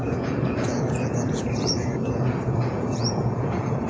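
Railway platform ambience: a steady low hum and background noise, with short, high chirps that fall in pitch, from small birds, recurring every second or so.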